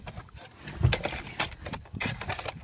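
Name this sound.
plastic connectors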